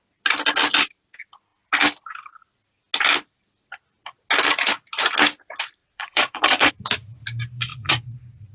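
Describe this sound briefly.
Small pebbles being set down one at a time on a glass tabletop: a long, irregular run of sharp clicks and clacks, some in quick little clusters.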